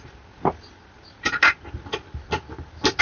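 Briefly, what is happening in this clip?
Scattered metal clicks and light knocks from hand assembly of an aluminium extrusion frame: a screwdriver fastening a corner plate, with the screwdriver and parts handled on a wooden table.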